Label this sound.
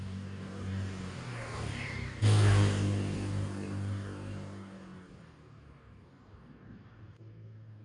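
motor scooter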